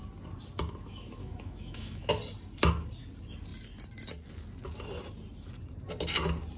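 Metal spoon clinking and scraping against the inside of a pressure cooker while fluffing cooked rice pulao. There are several separate knocks, the loudest about two seconds in, and a longer scraping stir near the end.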